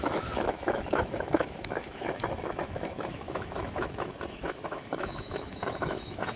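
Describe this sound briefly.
Water boiling in a stainless steel pot on a KIHD Basic Plus wood-burning stick stove: an irregular patter of small bubbling pops, with the twig fire underneath crackling now and then.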